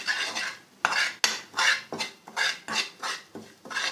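A spoon scraping and stirring in a frying pan, about two strokes a second, as poppy seeds and ground spices are fried in ghee to cook out their rawness.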